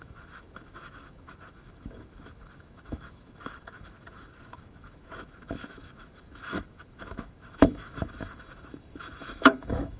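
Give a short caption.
Handling noise on a wooden canoe as a tow rope is worked and an overturned duck boat rubs alongside: scattered knocks and clicks.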